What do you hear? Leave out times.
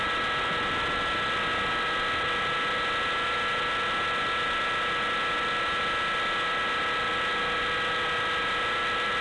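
T-Rex 600 RC helicopter's motor and spinning rotor heard from a camera mounted on the helicopter in flight: a loud, steady whine of near-constant pitch over a dense hiss.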